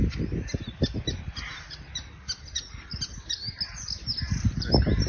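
Birds chirping and calling, with short gliding notes that are busiest near the end, over an irregular low rumble and thumping that eases off in the middle and builds again near the end.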